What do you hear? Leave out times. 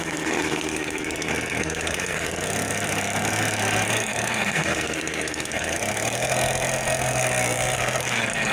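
Two-stroke chainsaw running.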